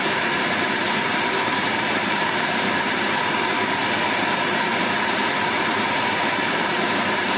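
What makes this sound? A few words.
loudspeaker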